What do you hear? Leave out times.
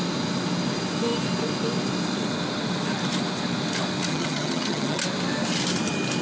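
Steady low hum inside the passenger cabin of an E7 series Shinkansen car standing at the platform.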